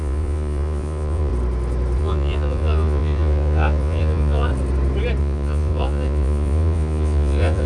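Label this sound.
truck engine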